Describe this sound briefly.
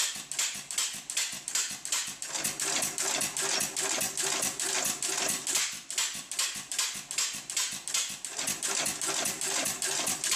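3 1/2 HP Gould Shapley & Muir hit-and-miss gas engine running: a fast, even clatter of sharp clicks.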